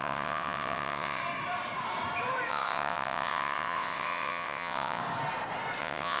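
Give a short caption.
Indoor basketball game: a basketball bouncing on the hardwood court amid a continuous murmur of spectators' indistinct chatter in the gym.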